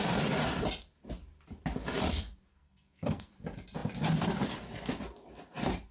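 Box cutter slicing through packing tape on a large cardboard box: several short scraping strokes with a few sharp clicks between them.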